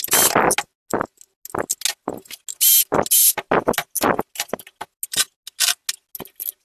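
Clicks and knocks of a sheet-metal power-supply case, screws and parts being handled as it is taken apart, with a cordless drill/driver whirring briefly about three seconds in.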